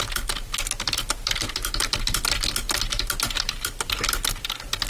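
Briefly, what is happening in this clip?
Fast, continuous typing on a computer keyboard at about 90 words per minute: a rapid, unbroken run of key clicks with only brief breaks.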